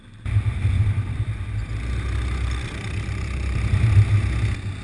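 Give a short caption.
Onboard sound of a go-kart racing: the kart's engine running under way with heavy wind buffeting on the camera microphone.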